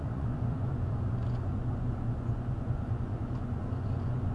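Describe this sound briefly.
Car being driven at about 25 mph, heard from inside the cabin: a steady low rumble of engine and road noise that rises and falls a little with speed.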